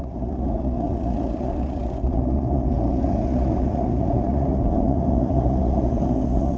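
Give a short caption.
Steady traffic and riding noise while passing close alongside queues of slow-moving cars: a continuous low rush with car engines running nearby.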